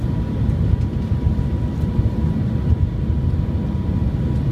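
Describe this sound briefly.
Steady cabin noise inside the Shanghai Transrapid maglev train travelling at speed: a deep, even rush and rumble with a faint steady whine over it.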